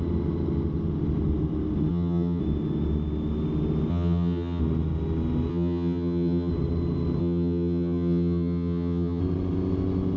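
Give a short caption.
A motor vehicle's engine running steadily, its pitch drifting slowly up and down.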